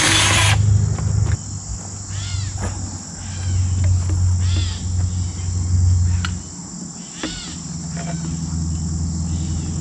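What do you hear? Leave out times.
Steady high insect trilling, broken by about nine short, loud scraping bursts in the first two-thirds as PVC pipe and elbow fittings are worked and pushed together by hand.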